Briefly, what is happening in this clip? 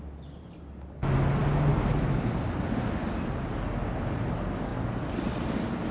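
City street ambience dominated by road traffic noise, cut together from several clips.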